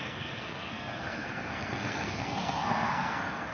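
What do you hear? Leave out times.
Twin-engine jet airliner on landing approach with its gear down.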